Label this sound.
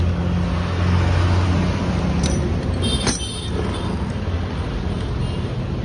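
vehicle engine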